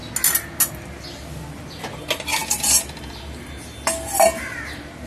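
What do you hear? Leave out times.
A steel spoon clinks against a stainless steel pot a few times.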